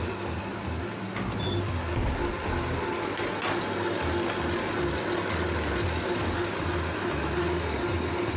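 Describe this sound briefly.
Stand mixer motor running steadily, whipping Italian meringue as it cools.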